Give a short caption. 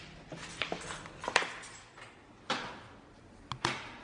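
An old key being worked in a wooden door's lock.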